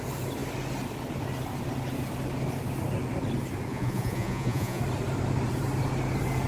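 A steady low mechanical hum over an even rushing background noise, unchanging throughout.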